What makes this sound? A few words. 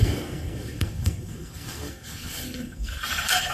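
rustling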